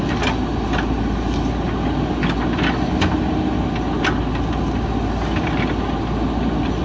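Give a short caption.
JCB 3DX backhoe loader's diesel engine running steadily as the backhoe bucket digs and drags roots and brush, with scattered sharp cracks and knocks throughout.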